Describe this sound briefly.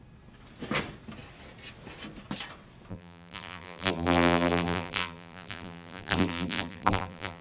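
Scattered clicks, knocks and light rattles of cables, connectors and the metal computer case being handled.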